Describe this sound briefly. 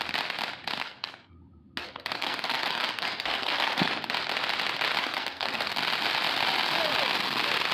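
Ground fountain fireworks spraying sparks: a steady hissing crackle thick with tiny pops.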